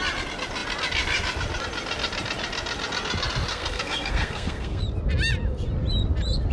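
Galapagos mockingbirds calling: a series of short, sharp calls from about four and a half seconds in, over a low wind rumble. Before that, a dense, fast chatter.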